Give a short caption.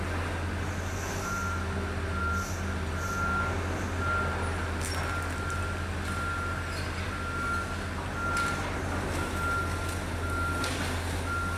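Dump truck's engine running steadily with its dump body held raised to tip the load.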